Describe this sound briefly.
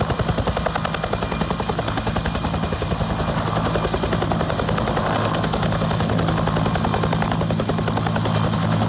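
Bell UH-1H Huey helicopter hovering low as it comes in to land: the fast, even whop of its two-bladed main rotor over the steady drone of its turbine engine.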